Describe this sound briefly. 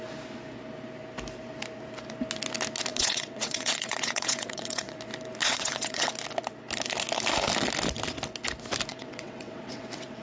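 A foil hockey-card pack wrapper being torn open and crinkled.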